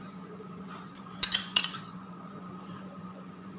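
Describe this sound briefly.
Steel spoon clinking against a dish while saffron milk is ladled out.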